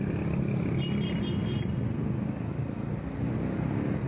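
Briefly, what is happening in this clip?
Street traffic: a steady engine rumble, with motorcycles and motorized tricycles passing.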